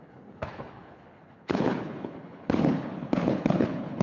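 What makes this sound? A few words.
fireworks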